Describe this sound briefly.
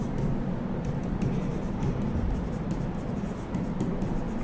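Stylus scratching and tapping on a tablet during handwriting.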